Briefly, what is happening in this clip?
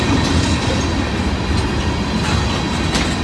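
Freight train of tank cars rolling past close by: a steady rumble of steel wheels on rail with clickety-clack over the rail joints.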